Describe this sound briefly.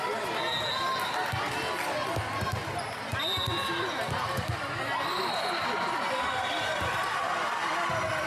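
Volleyball match play in an echoing gym: many voices chattering and calling out, sneakers squeaking on the court floor again and again, and the ball being struck and bouncing now and then.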